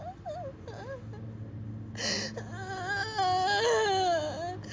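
A woman crying hard: wavering, whimpering sobs broken by a sharp gasping breath about two seconds in and another near the end. The longest wail, from about three to four and a half seconds in, is the loudest.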